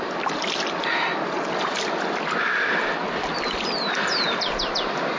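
Shallow muddy water sloshing and splashing as a landed dorado is rinsed off by hand, in three soft swells over the steady rush of the river. A run of about five short, high, falling chirps comes about four seconds in.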